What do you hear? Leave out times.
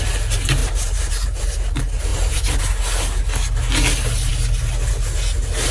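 Heavy cloth rustling and rubbing as hands fold, pinch and smooth it flat on a table, with a faint steady low hum underneath.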